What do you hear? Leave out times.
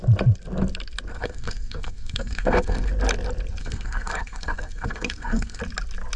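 Underwater ambience on a shallow rocky reef, heard through a camera housing.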